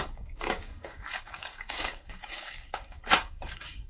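Plastic shrink wrap being torn and crinkled off a cardboard trading card box by hand: a run of irregular crackles, with one sharper snap about three seconds in.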